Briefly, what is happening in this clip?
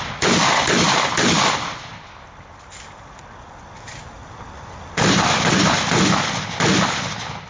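Shotgun fired in rapid strings of several shots each, five strings in all.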